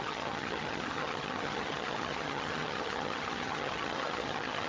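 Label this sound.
food processor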